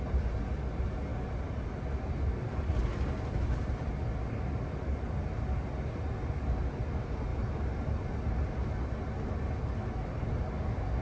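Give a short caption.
Solaris Urbino 18 articulated city bus driving, heard from on board.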